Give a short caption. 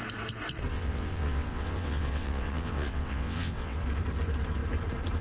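A sailboat's engine running steadily.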